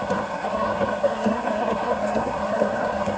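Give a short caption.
BIBO Touch X dual-extruder 3D printer printing: a steady hum and whine from its stepper motors and cooling fans, with light irregular clicks. The owner hears something wrong in the sound and suspects a leveling problem with one of the extruders.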